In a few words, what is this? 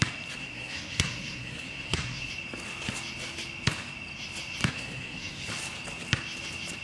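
basketball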